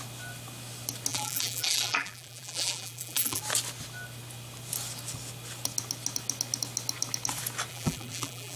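A few short rustling bursts about one and a half seconds in, then a quick run of about a dozen light, evenly spaced clicks, like typing, lasting about a second and a half. A low steady hum lies under all of it.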